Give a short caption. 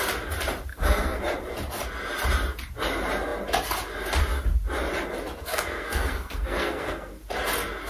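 A man breathing hard and audibly while doing lunges.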